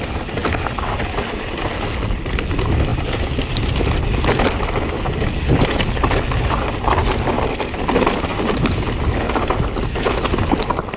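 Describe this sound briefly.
Wind buffeting a helmet or bike-mounted action-camera microphone during a fast mountain-bike descent, with tyres running over a rough trail and a constant patter of small knocks and rattles from the bike over bumps.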